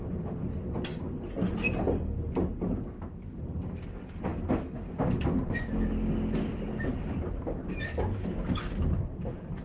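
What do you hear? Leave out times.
Running sound inside a JR 485 series (3000 subseries) electric train's motor car: a steady low rumble of the train on the move, with frequent irregular clicks and clacks of the wheels over the track.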